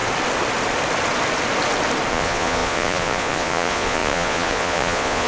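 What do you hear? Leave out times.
Water rushing steadily over small falls and cascades between boulders at a lake outlet.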